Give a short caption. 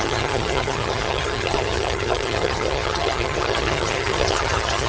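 Garden fountain water splashing and trickling steadily.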